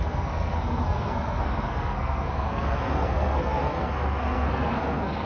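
Steady rumble and hiss of road traffic from a nearby road, running evenly without a break.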